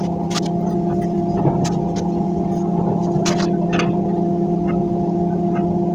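Steady machine hum with a few light metal clicks and taps as a flat steel cap is handled and fitted onto a welded steel chimney pipe.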